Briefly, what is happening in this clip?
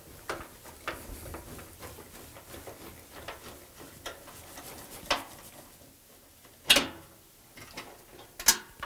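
Hand-held Torx T20 screwdriver backing screws out of a washer's sheet-metal rear panel.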